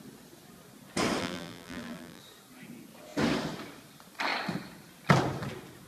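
Clean and jerk on a wooden lifting platform: four sudden thuds of the lifter's feet and the loaded barbell as he catches the clean and then drives and catches the jerk overhead, the sharpest just over five seconds in.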